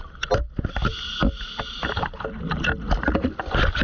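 Scuba breathing underwater: a hiss of breath through the regulator and bubbling exhaust, with many sharp clicks and knocks as gear scrapes and bumps against rock in a tight squeeze.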